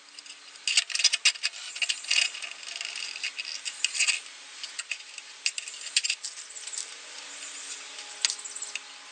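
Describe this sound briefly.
Clicks and clatter of hands working plastic and metal parts on a small lawn mower engine.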